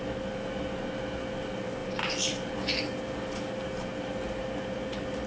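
Caique parrot rummaging in a nylon backpack pocket: two brief scratchy rustles a little over two seconds in and a few faint clicks, over a steady background hum.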